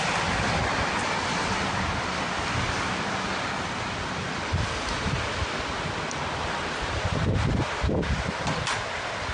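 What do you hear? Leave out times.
Steady outdoor background noise, a wash without a clear pitch.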